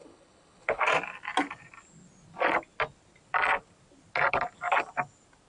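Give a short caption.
Bamboo punting pole worked in shallow river water to move a bamboo raft.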